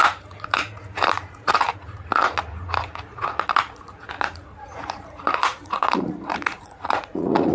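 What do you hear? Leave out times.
Close-miked crunching of hard, dry pink bars being bitten and chewed.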